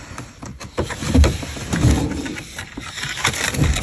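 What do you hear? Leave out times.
Paper bills and cash envelopes being handled by hand: rustling and flicking of the notes.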